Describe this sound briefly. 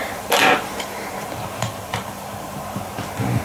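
K'nex plastic rods and connectors being handled and pushed together.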